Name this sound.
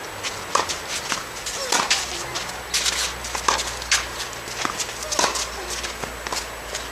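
tennis ball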